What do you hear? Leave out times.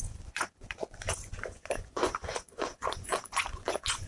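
A person chewing and crunching food close to the microphone, in quick irregular crackles and clicks.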